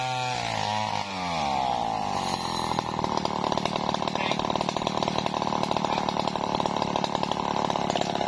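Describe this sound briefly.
Stihl 070 two-stroke chainsaw running at high revs.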